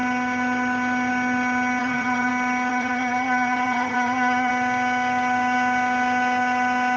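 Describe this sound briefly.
The 2.2 kW water-cooled spindle of a 6090 CNC router running at a steady pitch as it cuts circles out of metal sheet: a constant machine whine with a strong hum beneath it.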